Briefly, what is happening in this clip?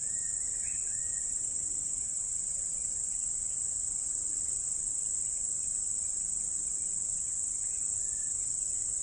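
Steady high-pitched drone of insects.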